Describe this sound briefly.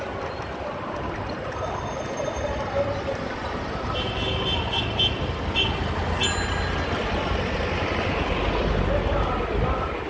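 Busy city street traffic heard while riding along: a continuous mix of auto-rickshaw, car and truck engines and tyres.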